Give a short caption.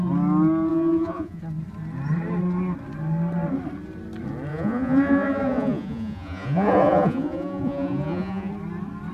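A herd of black beef cattle mooing, many calls overlapping one another without a break.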